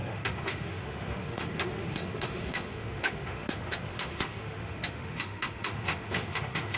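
Repeated sharp metallic taps of a steel rod on the rim of a 24-volt starter solenoid's steel housing, about three to four a second with a couple of short pauses, as the casing rim is knocked down over the terminal cap. A steady low engine hum runs underneath.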